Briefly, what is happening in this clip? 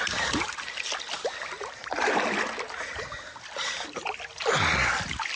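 River water splashing and sloshing in about four separate bursts, with knocks of wood, as wooden stakes of a fish fence are pulled up out of the riverbed and tossed.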